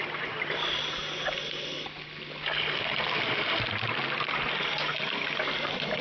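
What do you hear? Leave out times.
Underwater rushing and bubbling water with a faint steady low hum.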